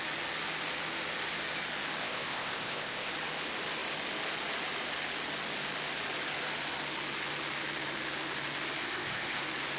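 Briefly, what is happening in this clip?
North American T-28C Trojan's Wright R-1820 radial engine and propeller droning steadily in flight, heard loud from inside the cockpit.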